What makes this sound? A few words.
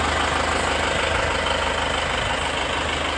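vehicle engine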